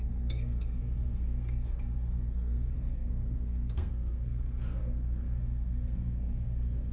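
Metal cutlery clinking against a plate about ten times as someone eats, over a steady low hum.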